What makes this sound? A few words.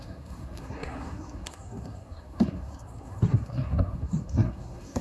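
knocking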